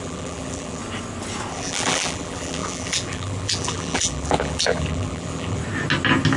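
Metal fork and wire grill rack clinking and rattling against each other and the wooden cutting board as the pork loin is lifted off: a string of sharp, irregular clinks.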